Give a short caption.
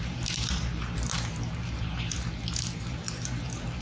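Wood fire crackling: a burning log over glowing embers gives irregular sharp pops and snaps, a few louder ones standing out, over a low steady hum.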